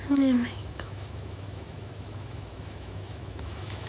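A short closed-mouth "hm" from a young woman, falling slightly in pitch, about a third of a second in. After it there is near silence with faint room hum and a couple of soft ticks.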